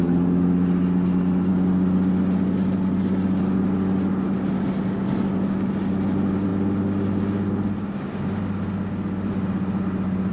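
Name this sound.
car engine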